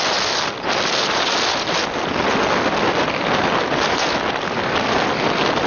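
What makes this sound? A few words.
wind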